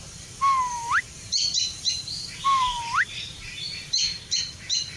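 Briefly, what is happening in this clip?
Indian ringneck parakeets calling.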